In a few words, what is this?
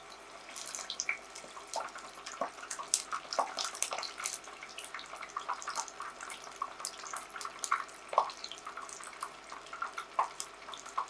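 deep frying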